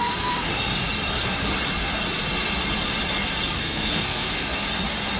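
Vintage Metropolitan Railway Ashbury carriages rolling past close by as the train pulls out: a steady rumble and clatter of wheels on the rails.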